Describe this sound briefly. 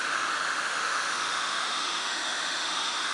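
Hot air gun running steadily, a constant rush of blown air with a faint motor hum, as it heats the hub around a seized wheel bearing to help free it.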